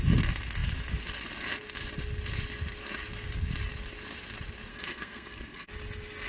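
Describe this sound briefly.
Electric arc welding on a steel stair step.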